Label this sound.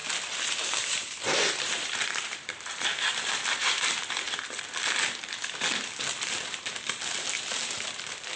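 plastic packaging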